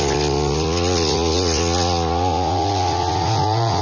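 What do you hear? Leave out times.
Backpack brush cutter engine running hard.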